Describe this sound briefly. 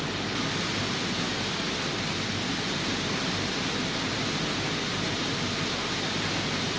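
Steady rushing noise of a boat's wake churning behind the stern, with a faint engine hum underneath.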